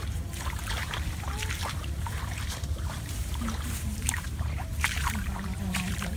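Tall grass rustling and swishing in many short crisp bursts as people walk through it, over a low steady rumble.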